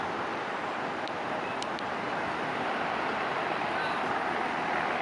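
Steady, distant drone of a 1978 Cessna 172N's four-cylinder piston engine at takeoff power during its takeoff roll, with three faint clicks about one to one and a half seconds in.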